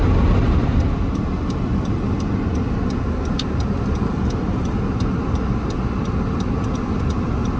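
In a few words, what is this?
car interior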